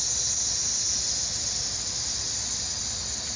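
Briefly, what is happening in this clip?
A steady, high-pitched chorus of insects trilling, with a low rumble underneath.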